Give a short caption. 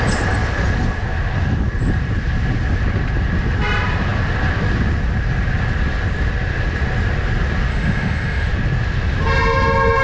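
Wind rushing over the microphone of a moving bicycle in city traffic, a steady low rumble.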